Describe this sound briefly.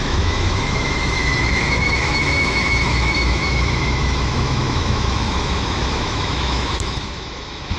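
Alstom Coradia LINT 54 diesel multiple unit running slowly in toward the platform with a steady low engine and rail rumble.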